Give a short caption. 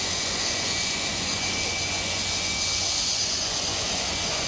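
Steady jet aircraft engine noise on an airport apron: an even rush with a high, steady whistle and a low hum.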